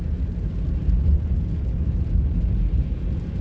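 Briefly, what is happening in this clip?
Steady low rumble of a car driving on a wet, slushy road, heard from inside the cabin: tyre and road noise with the engine running underneath.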